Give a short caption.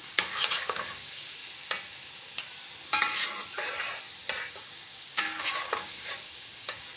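A metal perforated skimmer scrapes and clinks irregularly against a metal pot as fried raisins, coconut and almonds are scooped out of the ghee. The hot ghee sizzles steadily underneath.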